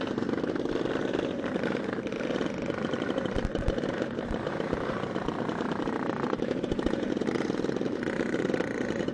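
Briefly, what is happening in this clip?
Two-stroke motorcycle engines, Yamaha RX-King type, idling and being revved among a group of bikes.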